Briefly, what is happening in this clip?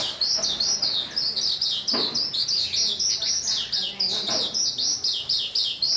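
Caged songbird singing.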